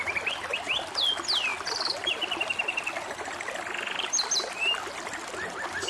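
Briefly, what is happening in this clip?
Domestic canary singing continuously in rapid trills and chirped phrases, over a steady trickle of running water.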